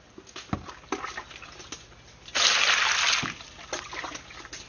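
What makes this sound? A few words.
stirring spoon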